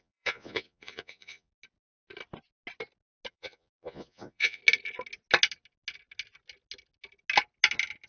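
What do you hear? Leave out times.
Hands working a brass drain valve on a lathe's coolant reservoir: irregular small metallic clicks and ticks.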